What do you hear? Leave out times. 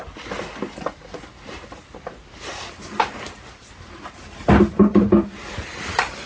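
Gloved hands handling tools and engine parts: scattered light clicks and taps.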